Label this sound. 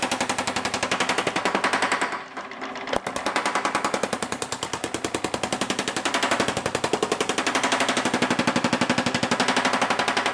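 power hammer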